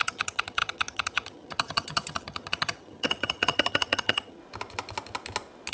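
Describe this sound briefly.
Tecware Phantom Plus Elite mechanical gaming keyboard with Tecware's own pre-lubed switches being typed on: a dense run of keystrokes with a few brief pauses.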